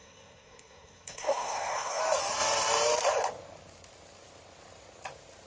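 Modified Polaroid SX-70 OneStep box camera taking a picture: the shutter clicks about a second in, then the film-ejection motor runs with a steady whine for about two seconds as it drives the print out, ending with a click. A faint click follows near the end.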